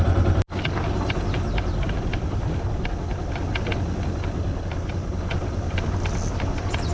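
Yamaha Ténéré 250 sidecar motorcycle's single-cylinder engine idling with a steady pulsing hum for under a second, cut off suddenly. Then a low outdoor rumble with irregular light crunching ticks, two or three a second.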